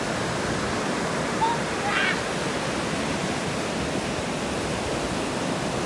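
Ocean surf breaking and washing up a sandy beach: a steady, even rush of waves. A brief faint voice calls out about two seconds in.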